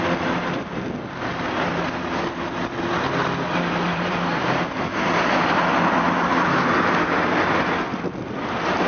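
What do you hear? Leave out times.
City street traffic: motor vehicles running.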